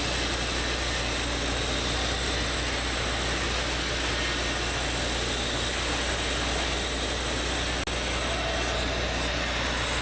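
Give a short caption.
Steady low hum and hiss of machinery in a fabrication shop, with a TIG torch tack-welding a steel pipe joint.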